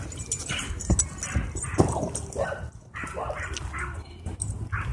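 Dogs wrestling and chasing in play, giving short, uneven yips and whines, with a sharp knock at the very start and a few lighter ones after it.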